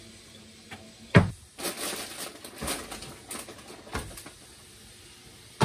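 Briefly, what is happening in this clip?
Irregular thumps and rustling of a person moving about right next to a camera on the floor, with a few sharp knocks.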